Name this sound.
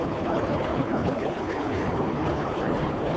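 waterfall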